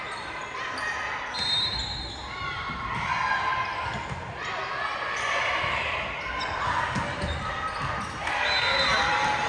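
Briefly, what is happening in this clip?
Volleyball rally in a large gym: the ball being served and hit, sneakers squeaking on the hardwood court, and players and spectators shouting and cheering, with the sound echoing in the hall.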